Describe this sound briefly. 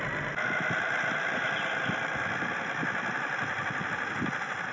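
A 1/10-scale Axial SCX10 III RC crawler driving through loose sand and gravel: its brushless motor and geared drivetrain whine steadily under throttle, mixed with the crunch of tires churning the gravel.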